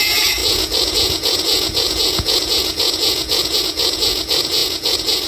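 Battery-powered Rail King toy train running along its track, giving a steady rhythmic beat about four times a second.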